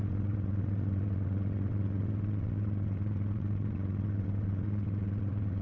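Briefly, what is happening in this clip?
Harley-Davidson Street Bob 114's Milwaukee-Eight V-twin running through Cobra Neighbor Hater slip-on mufflers while riding. It rises in pitch several times, with brief drops in between that sound like gear changes.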